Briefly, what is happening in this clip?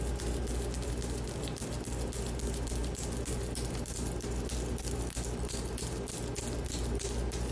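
Hand sounds close to the microphone.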